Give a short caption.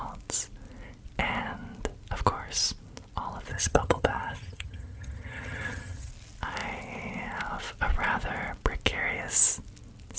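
A man whispering close to the microphone in soft breathy phrases with short pauses, and a few sharp clicks between them.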